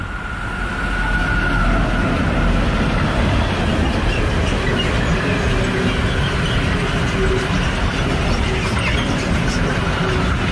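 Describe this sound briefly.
A train passing close by on the main line.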